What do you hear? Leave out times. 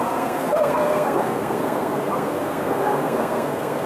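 Dogs barking now and then over a steady hiss of night-time ambience.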